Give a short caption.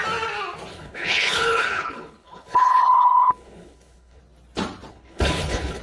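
Angry cat hissing and yowling in three long bursts.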